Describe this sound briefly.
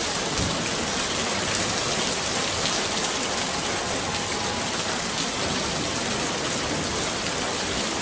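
Steady recorded rain sound, an even unbroken hiss of rainfall at a constant level, used as the cover track of a subliminal.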